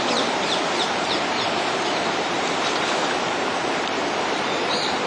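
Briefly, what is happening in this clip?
Steady rush of the flooded Kaveri River's brown water flowing past the riverbank, with birds calling over it in short high chirps.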